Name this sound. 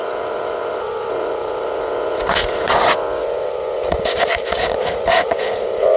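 television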